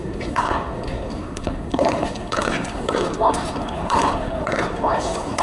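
Pickleball paddles striking a plastic pickleball in a rally: about seven sharp pops, spaced irregularly half a second to a second apart.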